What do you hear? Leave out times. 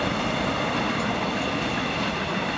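Train running past on the tracks below.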